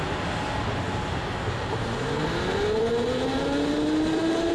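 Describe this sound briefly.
Electric go-kart motor, heard from the driver's seat: a low rumble while the kart waits.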